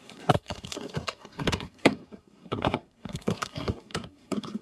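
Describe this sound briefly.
Fine, fluffy dirt crackling and crunching as it is sucked up through an open vacuum hose, in dense irregular clusters of sharp crackles.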